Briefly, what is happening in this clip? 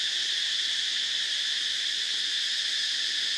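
Steady, high-pitched insect chorus drone, stepping down in level a few times.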